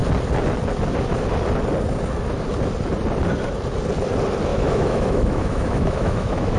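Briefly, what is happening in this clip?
Steady wind buffeting the microphone at downhill speed, mixed with the rolling rumble of longboard wheels on asphalt.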